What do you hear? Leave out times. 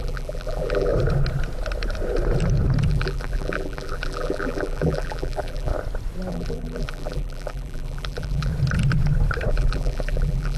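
Muffled underwater sound picked up by a submerged action camera in its housing.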